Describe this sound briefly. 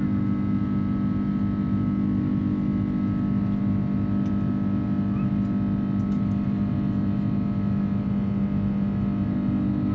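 Airbus A330's turbofan engines droning steadily, heard inside the passenger cabin: a deep, even hum with several steady whining tones above it.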